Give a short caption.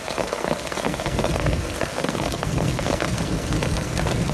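Steady rain falling, with many close individual drops striking throughout.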